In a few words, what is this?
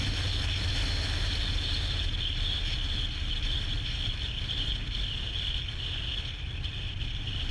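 motorcycle engine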